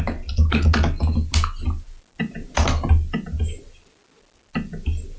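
Computer keyboard typing: a quick run of key clicks that stops about four seconds in, then a few more clicks near the end.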